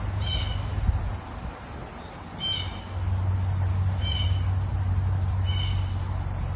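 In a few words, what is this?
animal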